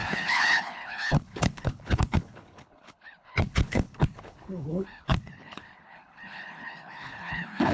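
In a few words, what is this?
goose flock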